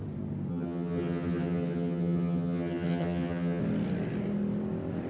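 Engine noise of a motor vehicle passing along the street, growing louder about a second in and easing off near the end.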